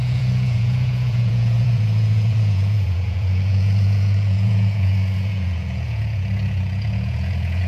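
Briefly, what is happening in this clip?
Kubota DC-70 combine harvester's diesel engine running under load, a steady low drone.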